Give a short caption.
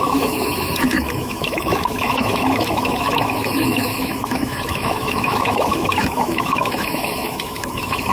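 Underwater ambience picked up through a camera housing.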